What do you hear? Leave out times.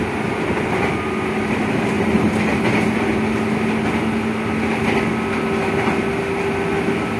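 Running sound inside a 205 series electric train's motor car: traction motors humming at a steady pitch over continuous wheel and rail noise, with a few sharp clicks.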